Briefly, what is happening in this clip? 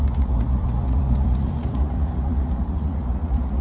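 A 1974 Ford Gran Torino's engine idling, heard from inside the cabin as a steady low rumble.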